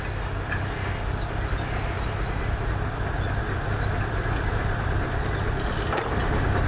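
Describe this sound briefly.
Steam-powered portable sawmill running, its saw cutting through a log with a steady rasping noise over a low rumble.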